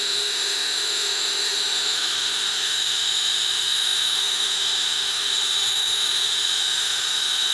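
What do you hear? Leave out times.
Electric angle grinder running steadily while grinding the cutting edge of a steel lawn mower blade to sharpen it, a constant high whine.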